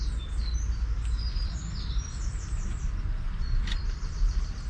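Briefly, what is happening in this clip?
Small songbirds chirping in quick repeated twittering phrases over a steady low rumble and hiss.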